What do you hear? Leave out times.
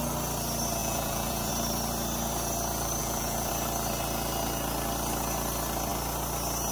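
Timber North portable bandsaw mill's engine running steadily as the band blade cuts boards from a squared log.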